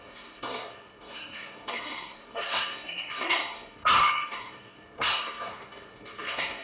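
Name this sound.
dog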